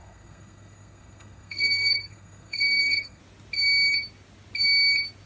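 Golden Malted waffle baker's countdown timer beeping five times, about once a second, each beep a short steady high tone. The three-minute baking time is up and the waffle is done.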